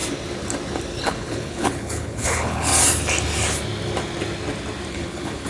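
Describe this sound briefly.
Chow mein noodles being slurped from a fork and chewed, with small wet mouth clicks.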